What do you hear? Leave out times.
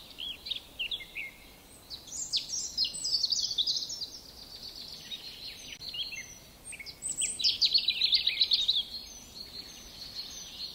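Birds chirping faintly, many short, quick calls overlapping almost without a break.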